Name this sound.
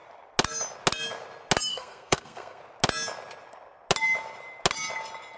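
pistol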